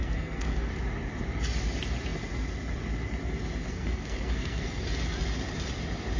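Steady low rumble with an even hiss over it, and a few faint light clicks.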